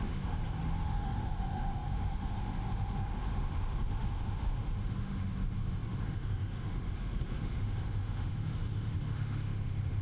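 Kawasaki Ninja 650's parallel-twin engine running under way, under heavy wind rush on the helmet-mounted microphone. A whining engine note climbs slightly at the start, holds, and fades out about four and a half seconds in.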